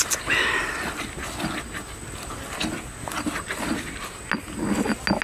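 Pestle pounding fresh red chilies in a stone mortar. A few sharp knocks come at the start, then softer mashing, then a run of sharp knocks against the stone near the end.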